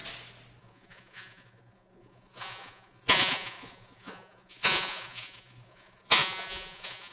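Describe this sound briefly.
Airsoft gunfire and BB hits in the plywood arena.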